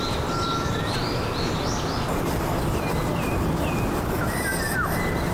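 Small birds chirping over a steady outdoor hiss: a quick run of short falling chirps, a thin held whistle near the start, and a single falling whistle about four and a half seconds in.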